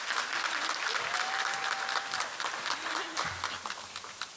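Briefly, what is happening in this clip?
Applause from a small audience.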